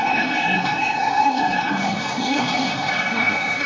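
Gagaku wind instrument holding one long, steady note that steps slightly lower about halfway through, with a few sharp clicks scattered through it.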